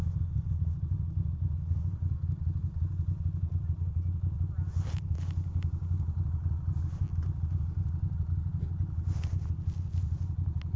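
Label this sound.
motorcycle engine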